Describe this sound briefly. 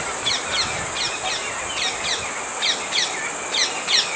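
Wild birds chirping and calling outdoors.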